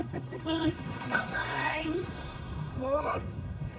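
The steady low rumble of a car's engine and tyres heard from inside the cabin while it drives, with voices over it.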